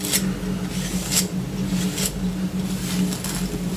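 Hairbrush being pulled through long hair: a soft swish with each stroke, roughly once a second, over a steady low hum.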